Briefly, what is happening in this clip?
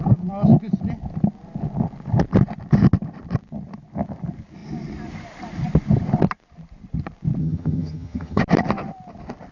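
Water sloshing and gurgling around a camera as it goes under the surface, heard muffled through the housing.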